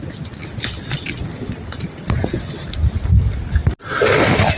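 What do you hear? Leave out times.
Sheep grazing close by: faint tearing and crunching as it pulls at dry grass, with scattered small clicks.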